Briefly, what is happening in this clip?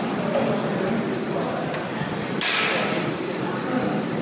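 Light metal clinks and knocks from the weight plates and frame of a plate-loaded seated calf raise machine as single-leg reps are done.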